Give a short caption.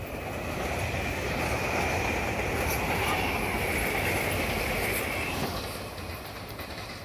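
SEPTA Regional Rail electric multiple-unit train passing close by on the tracks.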